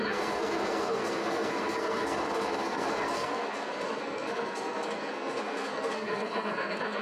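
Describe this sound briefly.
Gauge 1 model steam locomotive running along the track: a steady running noise of its motor and wheels on the rails, with fast clicking over the track.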